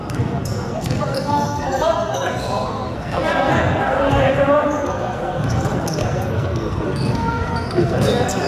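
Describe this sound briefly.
A basketball bouncing on a hardwood gym floor and sneakers squeaking as players run, with players' and spectators' voices calling out, echoing in a large sports hall.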